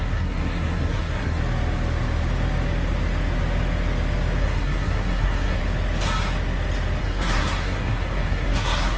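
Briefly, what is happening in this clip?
John Deere 110 loader-backhoe's diesel engine running under load while its loader handles a heavy oak log.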